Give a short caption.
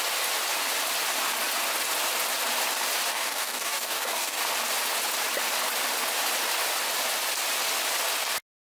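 Heavy rain falling steadily in a downpour, an even hiss of drops on the ground and foliage.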